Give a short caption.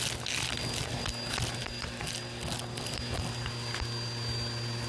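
Bissell vacuum running with a steady hum and a thin high whine while it sucks up gritty debris, which crackles and clicks irregularly as the pieces rattle into the nozzle.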